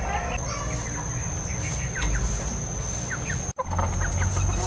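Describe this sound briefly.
Chickens clucking softly over a steady high-pitched whine and a low background rumble.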